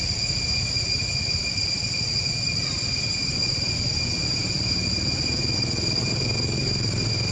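Steady, high-pitched drone of insects, with a low rumble underneath.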